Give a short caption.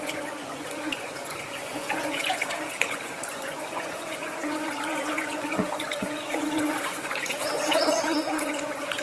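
Small woodland brook trickling and babbling over its bed, a steady rushing hiss of running water.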